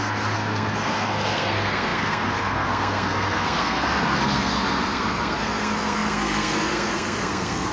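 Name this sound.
traffic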